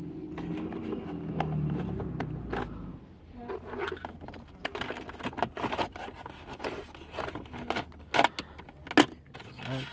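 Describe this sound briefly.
Hard plastic center-console trim of a 2005 Mazda 3 being handled and fitted back around the cup holder.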